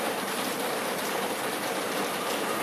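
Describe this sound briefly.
A steady, even rushing hiss of noise.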